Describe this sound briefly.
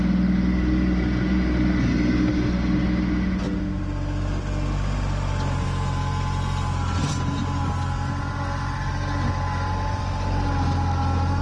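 Kubota B2601 compact tractor's three-cylinder diesel engine running steadily under load while the front-loader stump bucket digs out a stump.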